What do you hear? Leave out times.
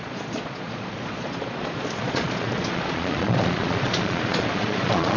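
Steady rain falling on wet ground and surfaces, with a few sharp knocks.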